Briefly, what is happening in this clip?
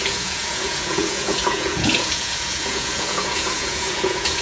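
Bathroom sink tap running steadily while a face is rinsed with splashed water, with a few short louder splashes along the way.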